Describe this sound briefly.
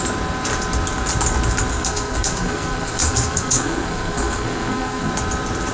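Computer keyboard typing in quick runs of keystrokes with short pauses between them.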